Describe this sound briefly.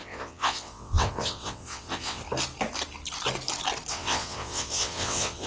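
Close-up chewing and crunching of crisp fresh raw vegetables and herbs eaten with grilled pork salad: a run of short, sharp crunchy bites and mouth clicks.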